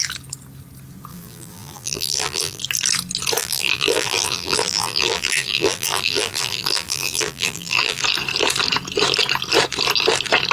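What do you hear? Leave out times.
A person chewing mouthfuls of small octopus in a thick chilli sauce.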